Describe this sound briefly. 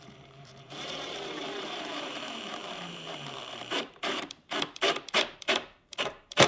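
Milwaukee Fuel impact driver driving screws through the saw fence into a plywood sacrificial fence.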